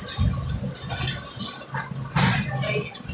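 Thin plastic bags crinkling and rustling as they are pulled and crumpled by hand, with one sharp snap about two seconds in.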